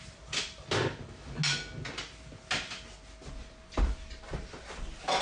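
A series of separate sharp knocks and clatters, roughly a second apart, with a longer rustling scrape near the end, as things are handled and moved about.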